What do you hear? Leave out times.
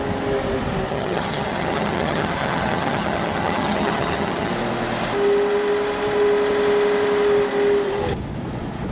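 Jungheinrich forklift running, its engine and hydraulic note stepping up and down as it lifts a car off a trailer.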